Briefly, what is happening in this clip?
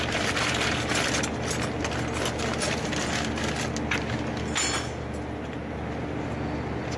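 Small metal brake parts clinking and clicking by hand a few times.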